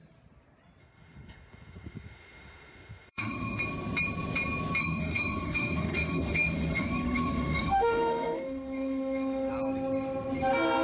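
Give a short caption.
Diesel locomotive passing close: first a loud rumble of the train going by.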